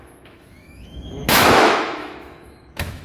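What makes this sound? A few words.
gunshot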